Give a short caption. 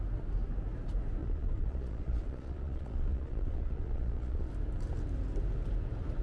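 City street ambience.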